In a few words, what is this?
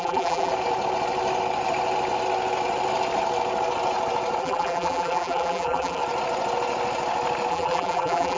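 air compressor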